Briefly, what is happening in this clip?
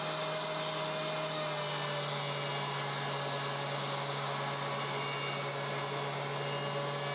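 DeWalt DW735 thickness planer with a Lux Cut III helical carbide-insert cutterhead running and planing a board of 8/4 sapele.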